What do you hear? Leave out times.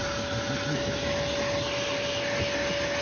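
Vacuum of a 4-in-1 car-wash machine running steadily, its hose and curved wand sucking dirt off a car's floor carpet: an even rush of air with a constant whine.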